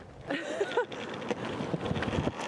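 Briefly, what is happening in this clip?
Skateboard wheels rolling along a rough concrete path.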